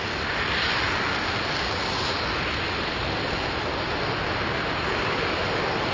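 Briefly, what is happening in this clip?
Aerojet Rocketdyne RS-25 liquid-hydrogen/liquid-oxygen rocket engine running steadily during a static hot-fire test: a loud, continuous rushing noise that swells louder a few times.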